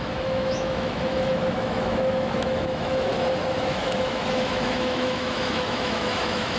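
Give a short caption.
Freight trains rolling past on the rails.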